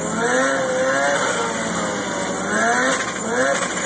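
Mazda RX-7's big-turbo rotary engine revving up and down in repeated sweeps as the car does a burnout.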